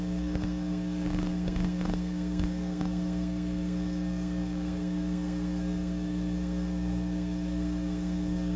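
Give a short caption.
Steady low electrical mains hum with a faint hiss and a few faint clicks: the noise floor of a silent archival film transfer, with no other sound.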